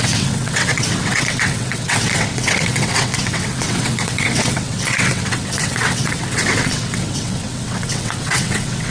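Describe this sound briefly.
Folded origami paper crinkling and creasing under the fingers as the paper cube's flaps are pressed and tucked: faint, irregular crackles.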